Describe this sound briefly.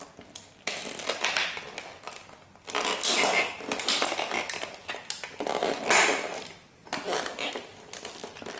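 A Bugatti model toy car creaking and scraping under the weight of heavy platform-soled Dr. Martens Jadon boots standing and rocking on its roof.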